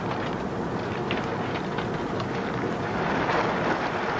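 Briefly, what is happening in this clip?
Violent tornado winds blowing steadily, with rain driven against window glass in many scattered sharp ticks.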